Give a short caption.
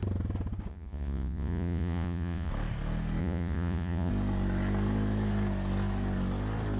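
ATV engine running hard and revving up and down while the machine ploughs through deep mud.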